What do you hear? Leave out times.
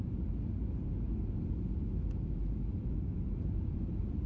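Steady low rumble of engine and airflow noise inside the cabin of a Boeing 737-800 on approach with its flaps extended, heard from a window seat beside the wing.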